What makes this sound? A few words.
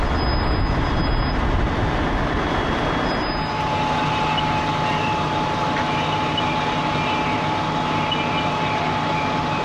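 fire truck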